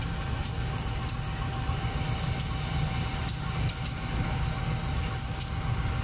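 CC 203 diesel-electric locomotive's engine running with a steady low rumble, with a few faint ticks now and then.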